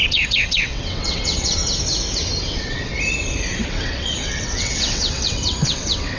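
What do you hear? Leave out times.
Several wild birds chirping and singing over steady outdoor background noise.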